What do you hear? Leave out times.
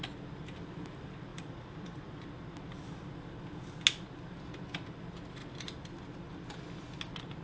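Scattered small plastic clicks and taps from flex-cable connectors being seated by hand on a Panasonic plasma TV's upper buffer board.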